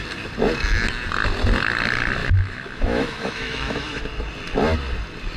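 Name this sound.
dirt bike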